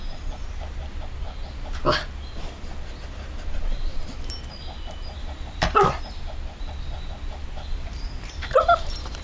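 A dog making three short vocal sounds, about two, five and a half and eight and a half seconds in, the last one rising in pitch. A faint run of soft, quick ticks sounds between them.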